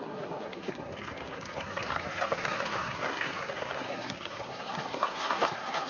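Steady trickling and sloshing of seawater in a rocky tide pool, a dense wash of small crackles that grows a little louder about one and a half seconds in.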